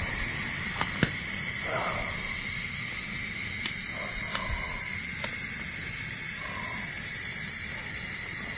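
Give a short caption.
Canister gas stove burning under a pot, a steady hiss, with a few faint clicks.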